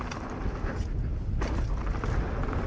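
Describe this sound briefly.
Wind rushing over a point-of-view camera's microphone on a mountain bike riding downhill, with tyres rolling and crunching over dirt and gravel and small clicks and rattles from the bike. The sound is steady and loud throughout, with a heavy low rumble.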